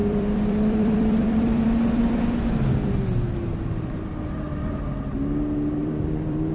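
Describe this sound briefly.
A 2022 Subaru BRZ's 2.4-litre flat-four with an aftermarket cat-back exhaust, heard from inside the car as it pulls hard down the track.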